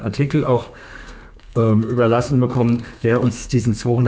Weetfeld Alte Schule, Hamm, Germany - Conversation in the Old School...
We are gathered around the living room table in the old School of Weetfeld village, a historic building, and home to Rudi Franke-Herold and his family for over 30 years. Together with Stefan Reus, they are founding members of the “Citizen Association Against the Destruction of the Weetfeld Environment”. For almost 15 years, they have been a driving force of local environment activism. Rudi begins by describing the rural landscape around us, an ancient agricultural area. Archeological excavations document settlements from 600 BC. In 1999, Stefan and his wife Petra learnt about local government plans for a 260 ha large Industrial area, the “Inlogparc”, which would cover most of the Weetfeld countryside. With a door-to-door campaign, they informed their neighbours. A living-room neighbourhood meeting was the first step to founding a citizen organization in 2000.
entire conversation archived at: